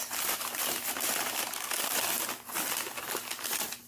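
Wrapping or packing material being crinkled and rustled by hand in a series of irregular crackles as an item is unwrapped and handled.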